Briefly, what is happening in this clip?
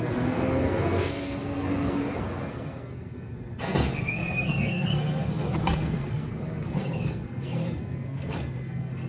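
Autocar ACX McNeilus rear-loader garbage truck's diesel engine running and revving up and down as the packer hydraulics cycle.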